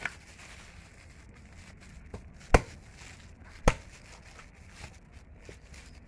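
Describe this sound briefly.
Heavy chopping knife striking a skinned goat head on a wooden chopping block.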